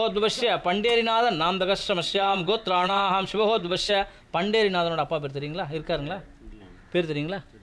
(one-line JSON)
{"title": "Eswaran Dharmaraja Kovil St, near Iyengar Bakery, Heritage Town, Puducherry, Inde - Pondicherry - Shri Vedapuriswarar Temple", "date": "2008-05-01 16:00:00", "description": "Pondicherry - Shri Vedapuriswarar Temple\nBénédiction", "latitude": "11.94", "longitude": "79.83", "altitude": "10", "timezone": "Asia/Kolkata"}